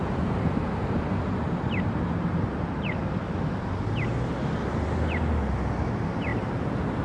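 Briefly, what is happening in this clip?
Steady city street traffic noise.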